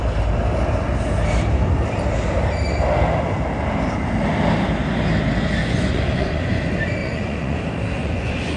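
Loaded autorack freight cars rolling past slowly, a steady rumble of steel wheels on rail with faint high wheel squeals now and then.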